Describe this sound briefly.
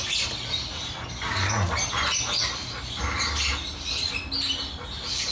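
Birds chirping.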